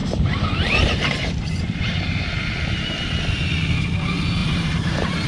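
Element RC Enduro Knightrunner 1/10-scale RC crawler driving over rock: its electric motor and drivetrain whine, rising in pitch briefly about half a second in, over a steady low rumble.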